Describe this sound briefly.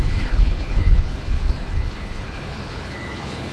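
Jet airliner's engines running.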